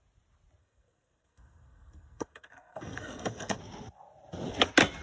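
Skateboard wheels rolling over concrete, then several sharp clacks of the board hitting down about four and a half seconds in.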